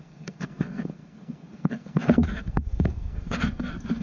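Old paper rustling and crinkling as it is pulled from the open firebox of a cast-iron stove, with scattered sharp clicks and knocks from handling. It starts about half a second in and gets busier and louder after about two seconds.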